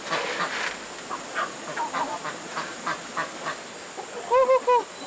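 A string of light clicks and taps from the wire pigeon cage as the birds are fed grain. About four and a half seconds in, farm poultry give four loud, short honking calls in quick succession.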